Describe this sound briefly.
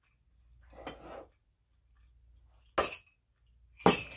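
A mug with a metal straw clinking as it is picked up and handled.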